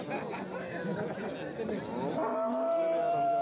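One of the young cattle moos once, a single long, steady call that starts about two seconds in and stops just before the end, over the chatter of a crowd.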